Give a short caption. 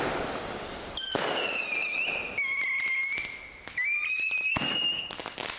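Nico Supreme Double Shots firework tubes firing: a rushing hiss as they go off.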